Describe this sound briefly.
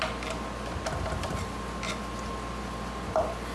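Scattered light metallic clicks and clinks of a hand tool and small metal parts against the band saw's metal frame and plate while its screws are worked loose.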